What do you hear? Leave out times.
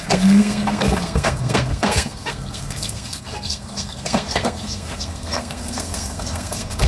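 Hammer knocking on a car's sheet-metal body panel.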